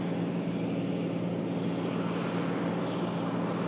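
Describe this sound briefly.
John Deere 9580i WTS combine harvester running steadily under load, a continuous machine drone with a low, even hum.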